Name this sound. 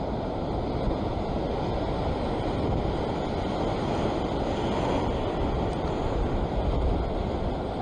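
ocean surf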